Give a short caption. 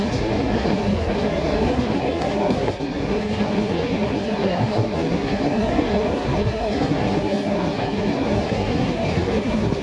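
Rear coach of a passenger train running along the track: a steady rumble of wheels on rails, with a click from the wheels now and then.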